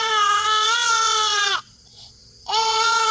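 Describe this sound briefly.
A baby crying.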